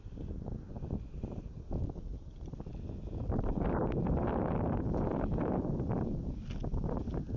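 Wind buffeting the microphone in uneven gusts, growing louder about halfway through.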